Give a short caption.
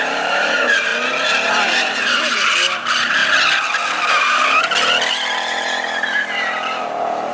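A car doing a burnout donut.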